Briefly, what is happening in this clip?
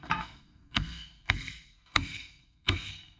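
Hammer blows driving a bushing into a pump jack's saddle bearing housing.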